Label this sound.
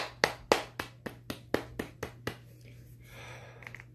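concealer pen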